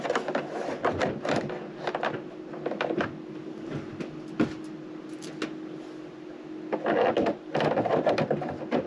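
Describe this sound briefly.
Plastic clicks, knocks and rattles of an RV air conditioner's ceiling return-air grille and filter being handled and snapped back into the shroud, irregular throughout, over a steady low hum.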